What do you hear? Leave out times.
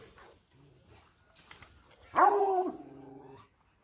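Rottweilers barking.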